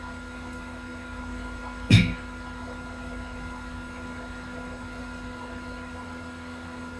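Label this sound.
electrical hum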